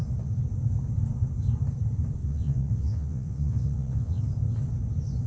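A steady low rumble with no clear source, rising and falling slightly in loudness, with a few faint ticks over it.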